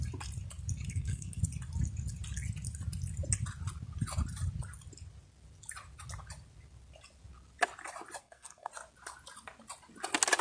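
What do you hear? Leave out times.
Raccoons chewing and crunching food, faint.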